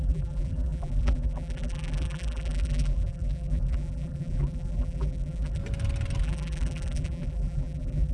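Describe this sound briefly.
Boat's outboard motor running with a steady low rumble and a thin steady whine.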